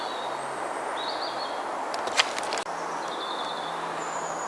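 Woodland ambience: a steady background hiss with a few short, thin, high bird calls, and one brief click about two and a half seconds in.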